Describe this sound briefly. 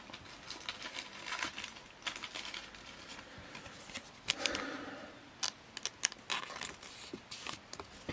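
Clear plastic card sleeve crinkling and rustling as a trading card is slid into it, with many small sharp clicks and taps from handling.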